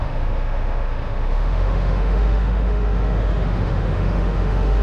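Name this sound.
truck engine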